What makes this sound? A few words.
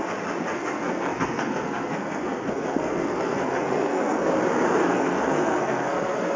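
steam train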